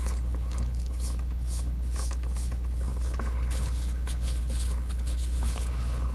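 An artist's brush working oil paint on the palette and canvas, as a string of faint, short brushing and scratching strokes. A steady low hum runs underneath.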